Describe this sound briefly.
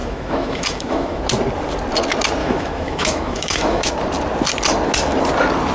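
A pistol misfiring again and again: a long string of sharp metallic clicks as the trigger is pulled and the action worked, but no shot goes off.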